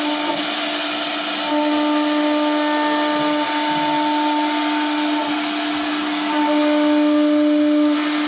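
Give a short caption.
Silver Ring Champion SR-1325 CNC router's spindle motor whining steadily as its cutter carves a relief pattern into a wooden board.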